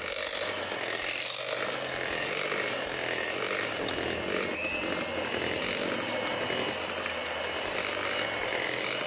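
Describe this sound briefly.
Electric hand mixer running steadily, its twin beaters whirring through thick cake batter in a bowl.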